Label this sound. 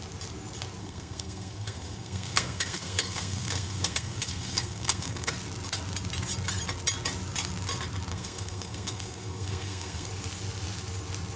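spatula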